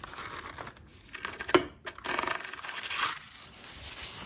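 Paper towel rustling and crinkling as it is rubbed over greasy gears inside a Singer 301 sewing machine, with one sharp tap a little under two seconds in.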